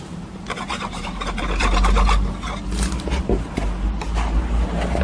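Cardstock being handled and pressed into place by hand: soft rustling and rubbing with a few light taps, one sharper tap about halfway through.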